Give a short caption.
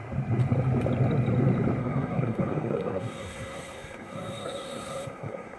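Scuba diver breathing underwater through a regulator: a short hiss as each breath is drawn.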